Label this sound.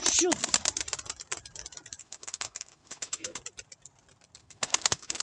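pigeon wings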